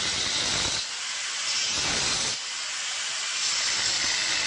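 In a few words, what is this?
angle grinder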